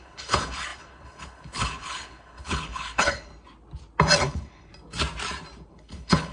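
Chef's knife slicing red bell pepper into strips on a cutting board: about a dozen sharp, unevenly spaced chops, several in quick pairs, each blade stroke ending in a knock on the board.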